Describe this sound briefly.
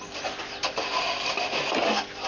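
Hand tools at work: irregular scraping and rubbing with scattered sharp knocks.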